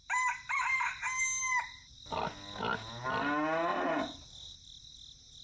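A rooster crowing: three short pitched calls, then one long wavering crow about two seconds in, with a faint steady high tone underneath.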